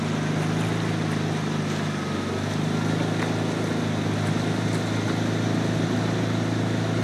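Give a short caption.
Outboard motor of a small following boat running steadily at a constant speed, a low even hum.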